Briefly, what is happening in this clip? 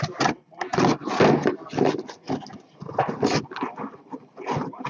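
Cardboard card boxes being pulled out of a cardboard shipping case and stacked: a busy run of irregular scrapes, knocks and rustles of cardboard.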